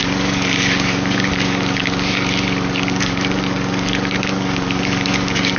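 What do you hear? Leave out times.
Small electric motor running at a steady speed, its hum held at several fixed pitches.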